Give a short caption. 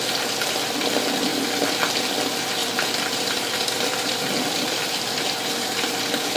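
Heavy rain pouring down steadily, a dense hiss with many small drop ticks and splashes.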